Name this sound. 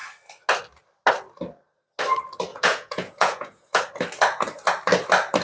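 spoon stirring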